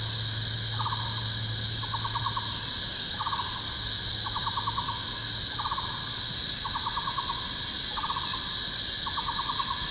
油茶園, 五城村 Yuchih Township - In the morning
Cicada sounds, Birds called, early morning
Zoom H2n MS+XY